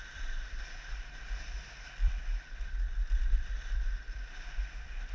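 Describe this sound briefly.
Wind rushing and buffeting over a helmet camera's microphone as a mountain bike descends a dirt singletrack at speed, over the hiss and rattle of the bike rolling on the trail.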